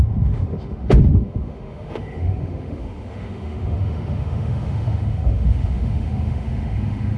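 A car door shut with one loud thump about a second in, followed by a steady low rumble.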